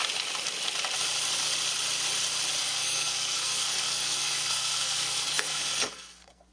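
Food processor running, its blade grinding shortbread cookies and toasted pecans into fine crumbs with a steady motor hum under the rattle of the crumbs; it cuts off suddenly about a second before the end.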